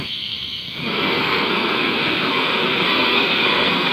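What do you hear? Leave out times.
Butane flame-gun torch on a gas canister: gas hissing.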